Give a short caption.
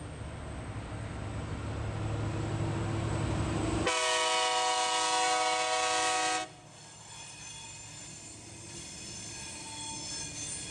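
TasRail TR class diesel locomotives approaching a level crossing, their rumble building.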